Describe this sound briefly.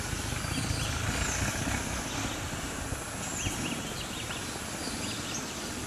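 Outdoor bush ambience: birds chirping in short repeated high calls over a steady high insect buzz, with a continuous low rumble underneath.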